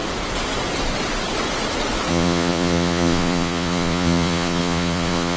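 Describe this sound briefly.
Steady rain pattering, with rolls of thunder rumbling low under it.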